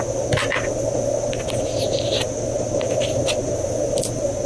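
Small sharp clicks and light scraping from a shell-shaped plastic case being handled and its contents scraped out with a small spatula. Three clicks come in the first second, then scattered faint ticks and a soft scrape, and one more click near the end.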